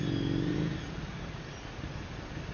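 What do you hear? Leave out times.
Motorcycle engine running at low speed.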